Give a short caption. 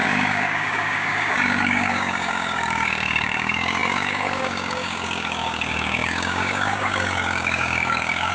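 Eicher 485 tractor's diesel engine labouring under load as it pulls through deep mud, its note rising and falling as the throttle and load change.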